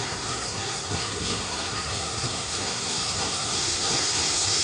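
Rebuilt Bulleid West Country Class steam locomotive moving slowly, with steam hissing at the cylinders; the hiss grows louder near the end.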